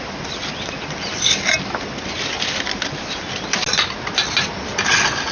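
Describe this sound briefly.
Irregular clinking and scraping of hard objects.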